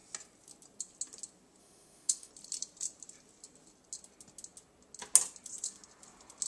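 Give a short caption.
Stainless steel KitchenAid mixer bowl clinking and knocking against another bowl as cookie dough is tipped and scraped out by hand, in scattered light clicks with a few louder clatters.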